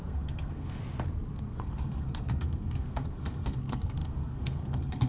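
Typing on a computer keyboard: a quick, uneven run of key clicks, a file name being keyed in, over a low steady hum.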